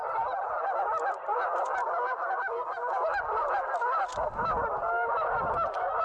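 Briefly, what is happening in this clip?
A flock of geese honking continuously, many overlapping calls.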